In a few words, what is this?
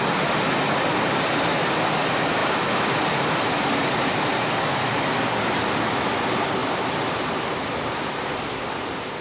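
train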